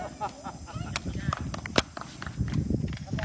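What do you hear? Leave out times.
Sharp hits of a sepak takraw ball being kicked back and forth.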